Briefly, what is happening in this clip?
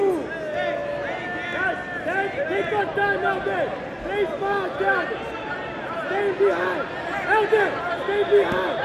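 Many voices talking and shouting over one another, a continuous jumble of coaches calling to the grapplers and spectators in the crowd.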